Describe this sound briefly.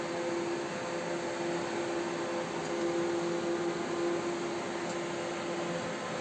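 Steady machine whir and hiss, like a fan or air conditioner running, with a low hum that fades in and out.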